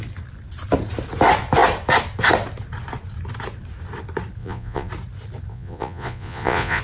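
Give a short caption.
Sandpaper rubbing back and forth over the paper-covered edges of a papier-mâché hat in quick, rhythmic strokes. It comes in spells with short pauses.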